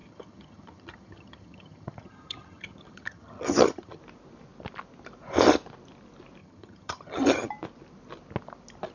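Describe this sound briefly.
Close-miked slurping and chewing of noodles in a thick, sticky sesame-paste malatang sauce.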